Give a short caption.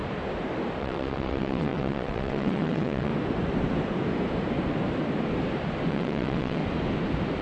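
Ocean surf washing steadily onto a beach, with wind buffeting the microphone.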